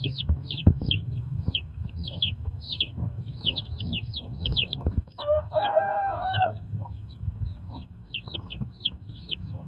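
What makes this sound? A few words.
chicks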